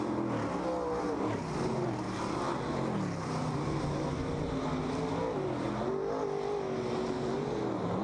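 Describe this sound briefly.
Dirt modified race cars' V8 engines running at racing speed, the pitch rising and falling again and again as the cars lift and accelerate through the turns and pass by. Several engines overlap the whole time.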